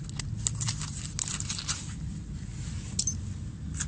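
Iron nails clicking and clinking as they are pulled off a fishing magnet and handled, with one sharper clink about two and a half seconds in.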